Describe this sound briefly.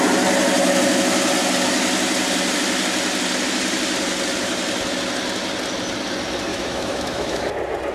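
Large-scale garden-railway model train running on outdoor track.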